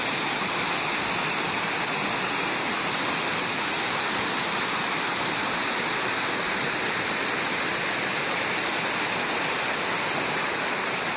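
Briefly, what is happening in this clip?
Shallow mountain stream rushing over boulders and small rapids, a steady loud rush of water.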